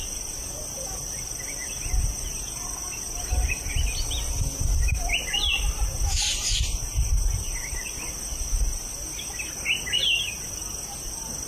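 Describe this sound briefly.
A steady, high two-pitched insect chorus.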